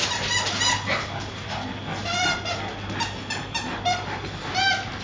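Two Staffordshire bull terrier pups playing over a toy: a string of short, high-pitched squeaks, about a dozen, some dropping slightly in pitch.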